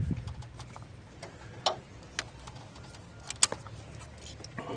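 A few faint, separate clicks and taps of a spark plug wire being handled, its rubber boot pushed onto a terminal of the distributor cap, the loudest about three and a half seconds in.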